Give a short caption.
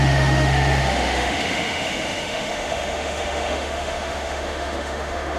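Diesel engine of a semi-truck hauling a heavy load on a lowboy trailer, moving slowly past.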